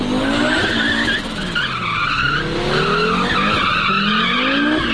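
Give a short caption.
A car drifting.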